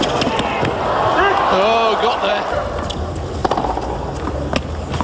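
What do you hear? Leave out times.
Tennis rally.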